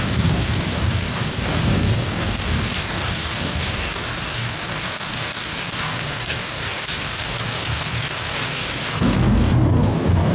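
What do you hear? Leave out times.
Thunderstorm: heavy rain pouring steadily.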